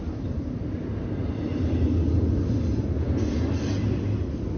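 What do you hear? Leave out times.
Double-stack intermodal well cars rolling past: a steady, loud rumble of steel wheels on rail that swells and eases as the cars go by, with a few brief higher-pitched wheel sounds now and then.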